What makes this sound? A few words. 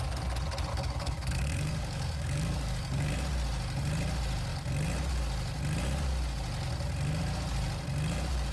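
car engine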